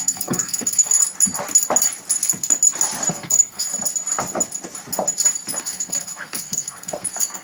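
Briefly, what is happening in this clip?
Boston terrier–boxer mix dog playing hard with a ball on a rug.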